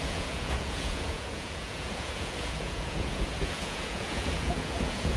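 Wind and rough seas rushing past a sailing catamaran under way, with a steady low rumble of wind on the microphone and a few louder knocks near the end.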